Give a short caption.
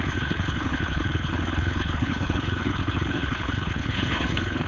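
Honda TRX450 ATV's single-cylinder four-stroke engine running at a steady throttle on a dirt trail.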